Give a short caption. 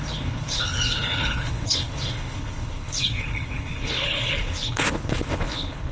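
Small birds chirping in short, high, repeated calls throughout.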